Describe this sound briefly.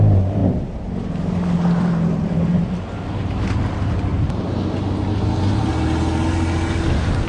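Low engine hum with wind rumble on the mic as a jetski is loaded onto its trailer and hauled up a boat ramp.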